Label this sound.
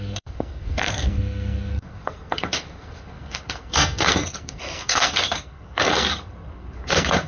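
jigsaw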